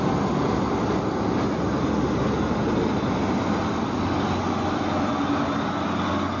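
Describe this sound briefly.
Heavy diesel trucks driving past at close range, engines running with tyre and road noise, one after another.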